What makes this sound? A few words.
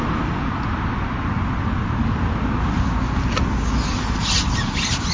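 background rumble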